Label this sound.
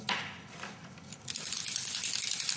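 clicking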